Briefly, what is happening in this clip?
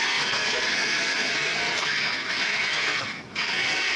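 Remote-control toy tank running, its small electric drive motors and gearbox whirring as it moves over dirt. It stops and restarts several times.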